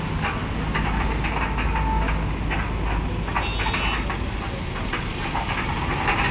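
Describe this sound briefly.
A 120-litre mini concrete mixer running empty: a steady motor hum with a continuous rattling clatter from the turning drum and its gearing.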